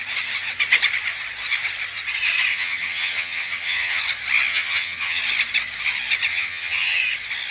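Dense animal chorus of many rapid, overlapping croaking calls, with a faint steady low hum underneath.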